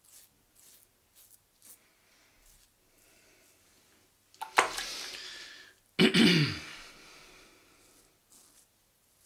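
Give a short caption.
Safety razor being drawn in short, faint scraping strokes over lathered stubble.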